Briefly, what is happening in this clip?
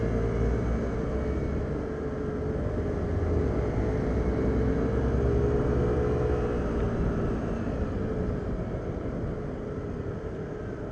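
Vespa scooter's engine running on the move in traffic.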